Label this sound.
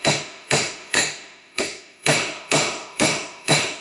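hammer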